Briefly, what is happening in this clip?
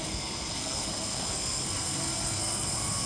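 Merseyrail electric train running between stations, heard from inside the carriage: a steady low rumble of the wheels on the track.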